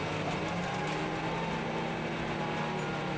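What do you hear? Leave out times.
Scania 9-litre six-cylinder turbocharged CNG engine and ZF five-speed automatic gearbox of a city bus, heard from inside the cabin while driving. The engine hum is steady.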